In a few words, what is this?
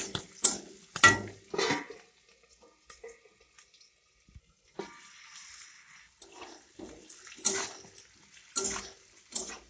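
frying food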